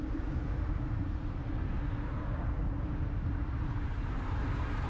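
Steady wind rush and road noise from a bicycle-mounted dashcam while riding, with traffic passing on a wet road alongside and a low steady hum underneath.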